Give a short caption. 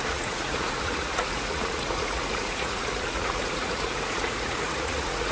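Small mountain stream babbling steadily over stones.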